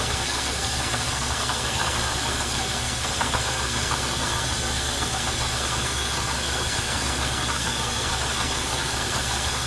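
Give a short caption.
Metal lathe running steadily with a motor and gear hum during a light single-point threading pass with a high-speed steel tool bit.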